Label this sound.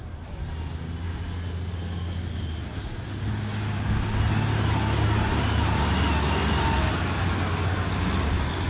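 combine harvester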